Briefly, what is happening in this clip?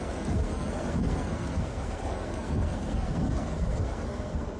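Heavy typhoon rain pelting a moving car, heard from inside the cabin as a steady hiss and patter.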